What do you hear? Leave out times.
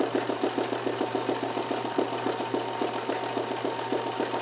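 Kenmore 158.1914 sewing machine running steadily at speed with a rapid, even needle stroke, sewing a zigzag satin stitch in free-motion embroidery. It sounds as it should, freshly rethreaded and with a new needle.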